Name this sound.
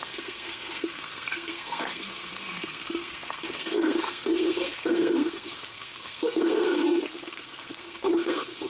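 stirring pot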